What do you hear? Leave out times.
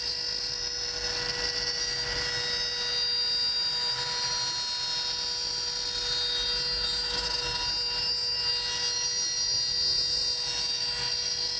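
Router spindle of a CNC machine running at a steady high whine while its bit mills hardwood.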